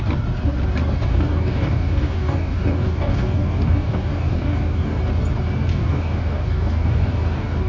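Side-by-side ATV engine running steadily with a low hum as it drives along a dirt track, with scattered knocks and rattles from the cab over the bumps.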